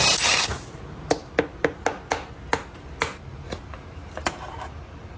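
A loud rushing noise that cuts off about half a second in, then a run of about ten sharp clicks at uneven intervals from hand tools working on the bolts of a motorcycle engine's timing cover.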